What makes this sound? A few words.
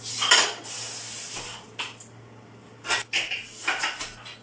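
barbell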